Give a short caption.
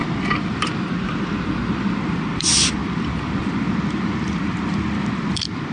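Aluminium beer can being cracked open.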